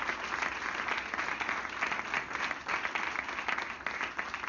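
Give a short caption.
Small audience clapping steadily.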